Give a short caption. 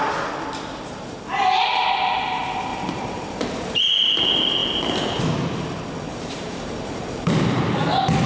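Volleyball rally in a sports hall: the ball thumps off hands and the floor several times, amid players' shouts and short high tones, all echoing in the hall.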